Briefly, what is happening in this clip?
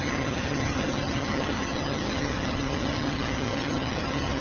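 Steady electrical hum and hiss of a courtroom recording system, with no speech and only a few faint ticks.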